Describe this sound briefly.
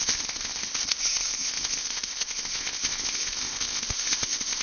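Ground firework fountain (Showtime Fireworks 'Dizzy Donkey') hissing steadily as it sprays sparks, growing louder in steps.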